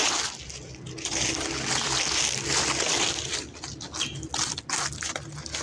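Footsteps crunching through dry fallen leaves on a path, a rustling crunch with each step.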